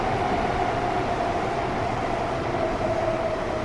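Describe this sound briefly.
Tokyo Metro 6000 series armature-chopper electric train running and slowing.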